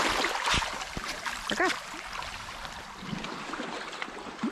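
Small sea waves washing in over shoreline pebbles and rocks, loudest at the start and easing off after about two seconds. Two soft low knocks come about a second in.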